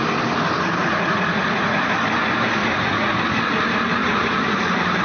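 A Ford 7.3 Power Stroke turbo-diesel V8 idling steadily.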